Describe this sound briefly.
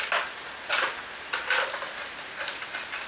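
Irregular light clicks and taps of metal parts being handled and fitted together as the lower half of a small Hangkai outboard motor is put back on, a dozen or so spaced unevenly.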